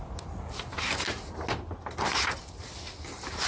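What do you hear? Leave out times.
Irregular rustles, taps and clicks of paper being handled, as catalog pages are turned.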